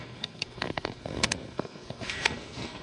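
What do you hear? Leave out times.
Glass jars being handled: scattered light clinks and knocks of glass.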